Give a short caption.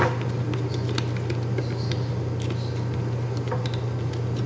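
3.5-inch hard drives and SATA cable plugs being handled on a desk: scattered clicks and knocks, about half a dozen in all, over a steady low hum.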